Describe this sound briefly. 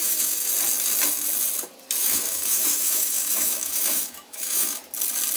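Manual chain hoist lowering a heavy cast-iron rotary table: the hand chain rattles and clicks through the hoist in a steady metallic clatter with short pauses.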